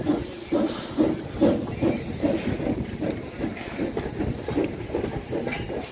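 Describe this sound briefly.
Steam locomotive chuffing.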